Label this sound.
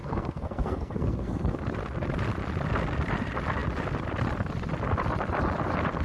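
wind and water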